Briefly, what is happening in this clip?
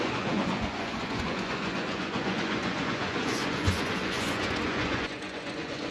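Model train, a NYC Hudson steam locomotive model pulling passenger cars, rolling along the layout's track with a steady rumble and the clickety-clack of its wheels on the rails.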